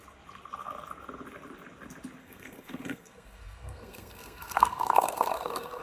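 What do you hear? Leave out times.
Hot tea poured into glass tea glasses and mugs, a thin stream splashing into the liquid as each glass fills.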